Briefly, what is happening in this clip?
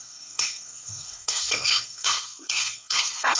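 Utensil stirring and scraping against a stainless steel frying pan in quick, irregular clicks, over the sizzle of aromatics frying in anchovy chilli paste.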